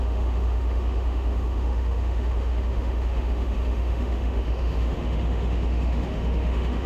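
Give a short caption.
Loud heavy diesel engine of earthmoving machinery running continuously with a deep rumble.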